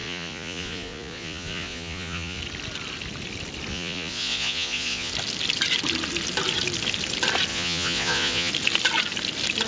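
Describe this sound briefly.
Whole masala-coated sea fish deep-frying in hot oil in an iron kadai, the oil sizzling and crackling steadily.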